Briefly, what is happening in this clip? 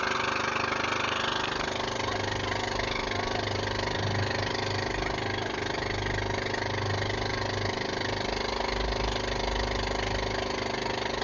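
Motorized outrigger boat's engine running steadily under way.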